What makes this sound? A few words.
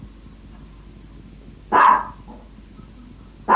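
dog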